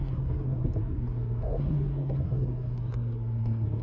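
Alpine A110S's 1.8-litre turbocharged four-cylinder engine heard from inside the cabin as the car slows for a corner, its steady note briefly rising in pitch about halfway through.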